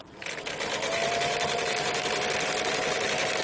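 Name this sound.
sewing machine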